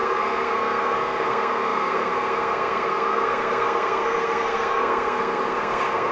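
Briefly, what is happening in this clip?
Milling machine spindle starting up.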